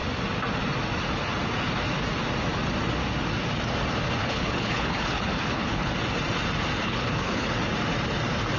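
Mountain-creek debris flow of mud, rock and water rushing down the ravine: a loud, steady low rumble that grows slowly louder.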